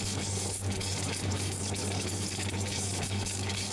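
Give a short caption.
Submerged arc welding head welding a pipe seam under a mound of granular flux.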